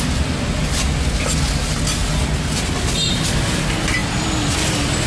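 Steady low rumble of street traffic, with scattered sharp knocks of a cleaver chopping roast meat on a chopping block.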